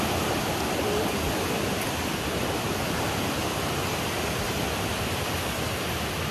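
Steady rush of the Perequê River's flowing water, fading a little near the end.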